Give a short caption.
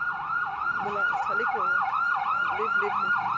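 Ambulance siren in a fast yelp.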